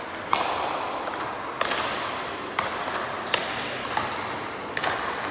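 Speedball rackets hitting the tethered ball back and forth in a rally: about six sharp, ringing hits roughly a second apart, coming a little faster towards the middle, in a reverberant sports hall.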